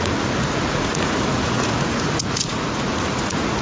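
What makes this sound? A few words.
river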